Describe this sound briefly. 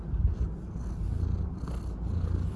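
Maine Coon cat purring up close while its chin and cheek are scratched.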